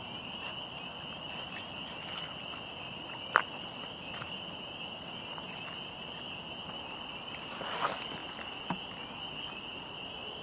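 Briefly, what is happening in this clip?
Steady, high insect chorus trilling without a break.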